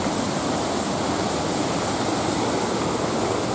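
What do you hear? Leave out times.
Creek water rushing steadily over shallow riffles.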